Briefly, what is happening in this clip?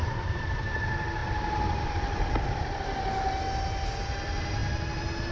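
Electric drive whine from a Razor SX500 mini bike converted to a 72 V E&C EC4P brushless motor, cruising at about 30–35 mph.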